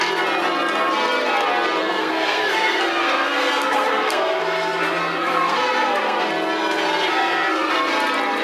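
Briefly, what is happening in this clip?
A ring of ten church bells rung full circle in rounds, English change-ringing style: the bells strike one after another down the scale from treble to tenor, the descending run repeating steadily without a break, heard from the ringing chamber below the bells.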